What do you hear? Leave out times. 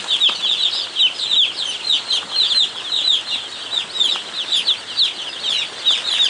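A large flock of young chicks peeping.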